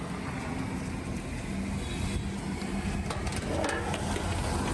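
A steady low motor-like rumble with a hum, with a few light metal clinks of a ladle against a steel broth pot about three to four seconds in.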